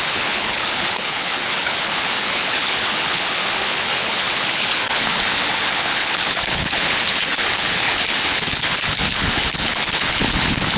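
Heavy rain mixed with small hail, a steady hiss with sharp ticks of drops and hailstones striking pavement and leaves, the ticks coming thicker in the second half. A few dull low bumps near the end.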